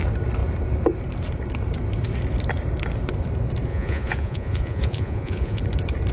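A cat eating wet food from a metal dish close up: quick wet chewing and lapping clicks, with a few sharper taps against the dish, over a steady low rumble.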